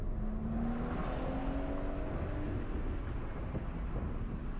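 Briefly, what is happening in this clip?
The cabin sound of a BMW M140i being driven: its 3.0-litre turbocharged straight-six runs over steady road and wind noise.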